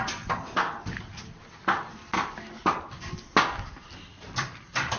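Footsteps scuffing and crunching on a gritty concrete slab, about two uneven steps a second.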